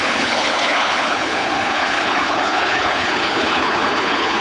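Jet airliner's engines, heard as a steady, even rushing noise without a clear tone.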